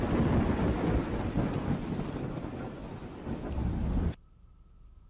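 Thunder from a very close lightning strike: a sudden deafening crack that rolls on as a loud rumble with rain, easing slightly, then cutting off abruptly about four seconds in. A much quieter hiss with a faint steady high tone follows.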